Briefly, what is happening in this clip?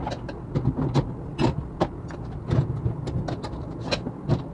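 Dishes, glasses, plastic bowls and cutlery being loaded into the wire racks of an Electrolux dishwasher, with a rack sliding on its rails: irregular clinks, clatters and rattles.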